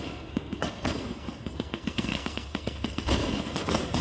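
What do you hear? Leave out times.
Fireworks going off all around.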